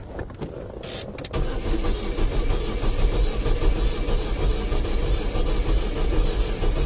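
Saturn Ion's 2.2-litre four-cylinder engine cranking over on the starter without firing, starting about one and a half seconds in and going on steadily. It is a crank-no-start, which the previous shop blamed on a jumped timing chain.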